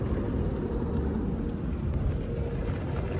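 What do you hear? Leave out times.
Automatic tunnel car wash heard from inside the car: water spray and spinning cloth brushes washing over the body and glass, over a steady low rumble and hum of the wash machinery.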